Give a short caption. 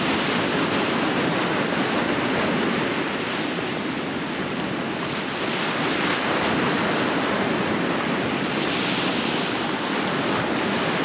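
Sea surf breaking and washing up the beach in a steady wash of noise, with wind rumbling on the microphone.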